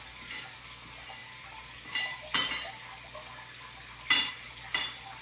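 Water dripping and splashing into an aquarium in about five short plinks, over the steady low hum of the tank's filter pump.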